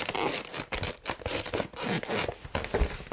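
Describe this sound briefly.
Inflated latex twisting balloons squeaking and rubbing against each other and the hands as a finished balloon figure is squeezed and adjusted: a dense, irregular run of squeaks and creaks.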